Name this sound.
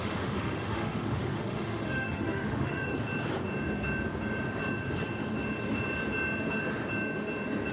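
freight train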